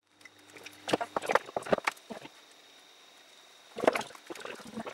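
Handling noise on a wooden chessboard: scattered sharp knocks and clicks about a second in, then a cluster of knocks at about four seconds. The sounds come from glued veneer squares being pressed down and ceramic mugs being set on them as weights.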